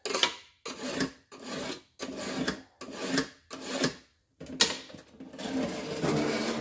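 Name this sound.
metal file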